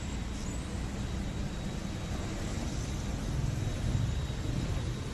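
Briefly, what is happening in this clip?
Road traffic noise: a steady low rumble of vehicle engines and tyres on the road.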